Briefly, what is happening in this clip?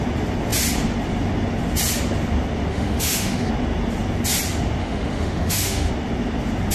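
Madrid Metro 2000A series train running through a tunnel with a steady rumble.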